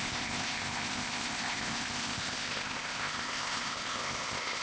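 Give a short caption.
Homemade motor-driven corn grinder running steadily under load, grinding dried corn and grain into grits with a constant mechanical whir and rattle.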